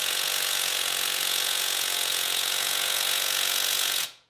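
Small cordless electric impact wrench, rated at 116 foot-pounds, hammering on a wheel lug nut for about four seconds. It stops, then gives a short second burst near the end. It is barely strong enough to break the lug nut loose.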